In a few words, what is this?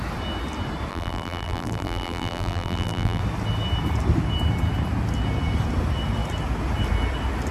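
reversing alarm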